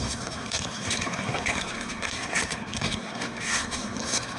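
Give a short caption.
Trading cards being handled: scattered crisp clicks and rustles of card stock, with a faint steady hum underneath.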